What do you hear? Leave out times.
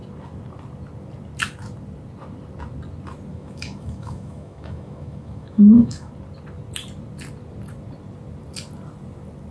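Close-up mouth sounds of a person eating chicken tocino and rice by hand: quiet chewing with small wet clicks of lips and tongue.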